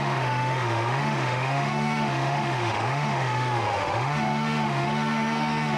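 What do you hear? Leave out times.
Two-stroke chainsaw running at high revs while cutting larch wood.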